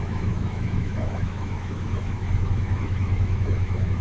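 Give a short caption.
Steady low hum over an even hiss: background room noise picked up by a microphone, with no one speaking.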